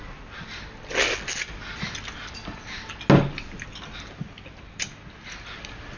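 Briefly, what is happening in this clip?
Eating by hand from steel dishes.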